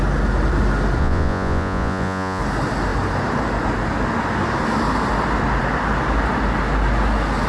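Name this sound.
traffic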